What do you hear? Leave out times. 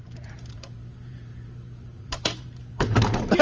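Ratchet wrench clicking in short irregular runs as it turns the oil drain plug out of the oil pan, over a steady low hum.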